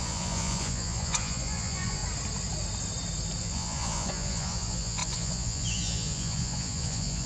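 A steady, unbroken high-pitched drone of forest insects over a low rumble, with a couple of sharp clicks and a brief falling chirp near the end.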